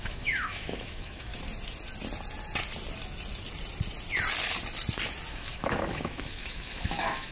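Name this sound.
vegetable cutting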